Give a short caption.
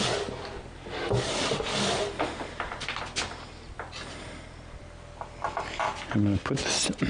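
A tight-fitting wooden drawer slid in and out of its cabinet opening again and again, wood rubbing on wood in repeated strokes. The drawer is still a bit snug.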